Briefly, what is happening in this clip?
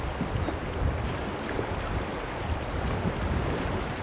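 Steady rush of riffled river water around a drifting raft, mixed with wind.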